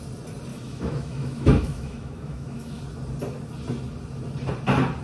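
Several clunks and knocks of metal locker doors and belongings being handled, the loudest about two seconds in and another sharp one about five seconds in, over a steady low hum.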